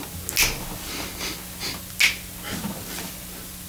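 Two finger snaps about a second and a half apart, over near silence with a faint steady hum.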